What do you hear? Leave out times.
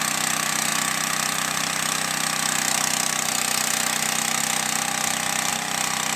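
Small engine running steadily, driving a fish-feed pellet extruder as it presses out floating pellets.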